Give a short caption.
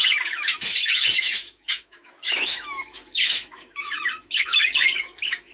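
Budgerigars chattering and warbling without pause, with squawks and sharp clicks mixed in: budgie chatter of the kind played to stimulate pairs to breed.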